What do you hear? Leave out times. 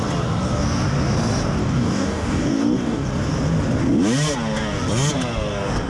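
Enduro dirt-bike engines running, with the throttle blipped several times so the pitch sweeps up and falls back.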